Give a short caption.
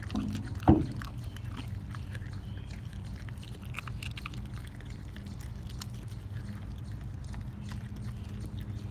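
German Shepherd chewing and crunching a raw beef rib.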